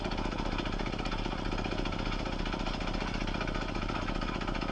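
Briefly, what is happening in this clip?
Horizontal quarry rock drill running steadily, its drill hammering into rock without a break.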